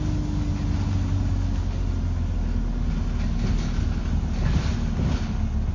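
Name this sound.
bus engine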